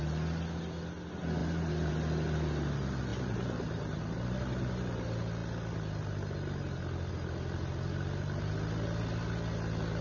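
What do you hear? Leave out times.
Rayco RG100X stump grinder working an oak stump: its engine runs hard under a steady grinding noise.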